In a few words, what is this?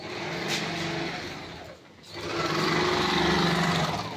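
sewing machine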